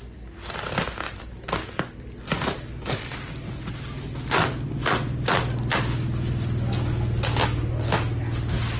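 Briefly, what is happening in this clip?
Plastic bubble wrap crinkling and crackling as it is slit with a utility knife and pulled off a cardboard box.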